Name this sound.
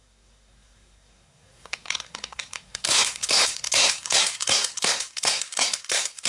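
airsoft pistol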